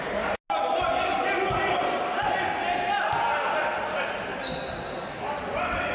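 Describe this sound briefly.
Basketball game in a gym: a ball bouncing on a wooden court with repeated sharp impacts, under steady echoing voices of players and spectators in the hall.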